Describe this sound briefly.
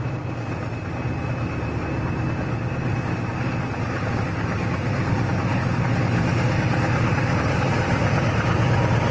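Santa Fe diesel freight locomotives, led by SF30C 9544 and SD45B 5501, running steadily as they pass close by, with a deep engine drone and wheel-on-rail noise.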